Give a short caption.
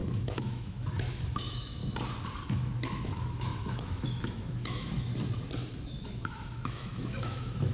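Indoor pickleball play in a large gym: plastic balls pocking off paddles and the floor in quick irregular hits, from this court and neighbouring ones, with short sneaker squeaks on the hardwood. A steady low hum runs underneath.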